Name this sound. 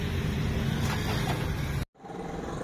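vehicle engine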